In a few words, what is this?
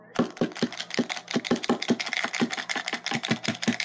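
clicking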